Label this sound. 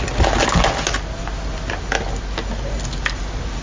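bolts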